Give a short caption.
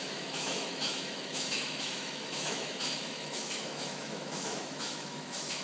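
Automatic box gluing and sealing machine running.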